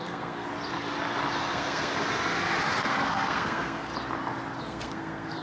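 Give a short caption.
A car passing by.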